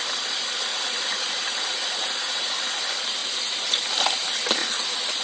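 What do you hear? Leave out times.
Bathroom sink tap running in a steady stream while a face is washed with wet hands, with a few splashes of water.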